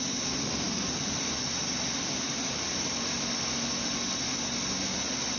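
Wagner PC 830 plaster spraying machine running, with compressed air hissing from its spray gun held in a bucket of water. It makes a steady, loud hiss with a low hum underneath, unchanging throughout.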